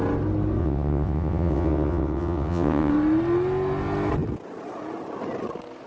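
A car engine running steadily, then revving up about two and a half seconds in; the deep rumble drops away suddenly a little past halfway, and the revs climb again near the end.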